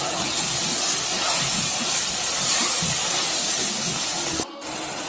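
Red ponnanganni (dwarf copperleaf) greens sizzling steadily as they are sautéed in hot oil in a clay pot, with a ladle stirring through them. The sizzle drops suddenly about four and a half seconds in.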